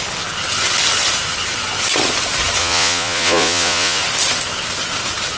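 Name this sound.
tree branches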